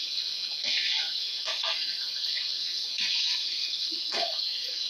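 Thekua deep-frying in hot oil in a steel kadhai, a faint steady sizzle, with a steel slotted spoon clinking against the pan about six times as the pieces are turned.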